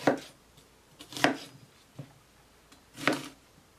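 ROMEKER chef knife slicing through an onion and knocking on a wooden cutting board: three separate cuts at uneven intervals, with a couple of lighter taps between them.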